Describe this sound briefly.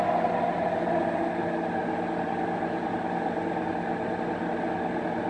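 A semi truck's diesel engine idling, a steady, even hum.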